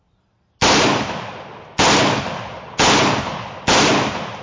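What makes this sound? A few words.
pistol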